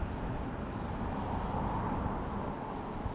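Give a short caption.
Street traffic: motor scooters and cars running along a town road, with a steady engine hum and several vehicles passing close by, one after another.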